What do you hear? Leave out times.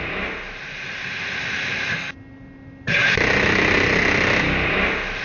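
GAU-8/A Avenger 30 mm seven-barrel rotary cannon firing on a test stand: two long bursts, each one continuous rapid buzz of shots.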